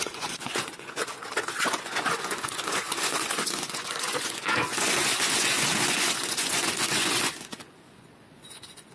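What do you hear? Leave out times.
Cardboard box and plastic packaging being handled and opened: irregular crinkling, rustling and tearing.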